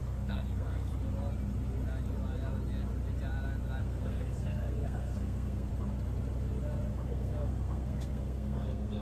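Truck diesel engine running steadily while driving, a constant low drone heard from inside the cab.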